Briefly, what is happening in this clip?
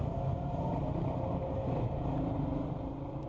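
Toro Rex TR250 motorcycle engine running under throttle as the bike is ridden, heard from the rider's position and echoing in an enclosed parking garage.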